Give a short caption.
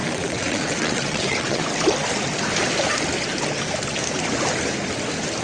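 Small lake waves lapping against the shore in a steady wash.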